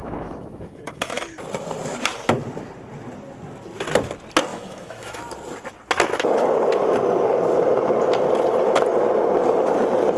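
Skateboard on asphalt: several sharp clacks of the board over quieter rolling in the first half, then just past halfway a loud, steady rolling rumble of the wheels on rough pavement.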